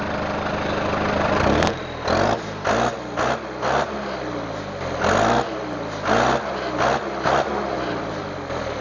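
John Deere 5820 tractor's diesel engine at the exhaust stack, idling steadily, then blipped in a series of short revs from a little over a second in, each rising and dropping back quickly.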